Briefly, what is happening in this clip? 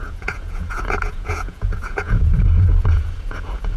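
Wind rumble and scattered knocks.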